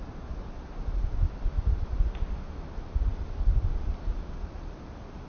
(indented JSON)
{
  "title": "dale, Piramida, Slovenia - distant creaks",
  "date": "2013-03-17 18:10:00",
  "description": "winds and creaking trees from afar",
  "latitude": "46.58",
  "longitude": "15.65",
  "altitude": "376",
  "timezone": "Europe/Ljubljana"
}